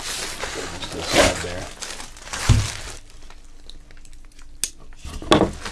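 Plastic mailer bag crinkling and tearing as it is cut open. A sharp crackle comes about a second in and another near the end, with a dull thump around the middle.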